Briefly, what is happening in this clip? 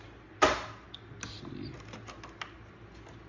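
Clear plastic packaging of a trading-card collection box being pulled open by hand: crinkles, clicks and snaps of the thin plastic window and tray in irregular bursts.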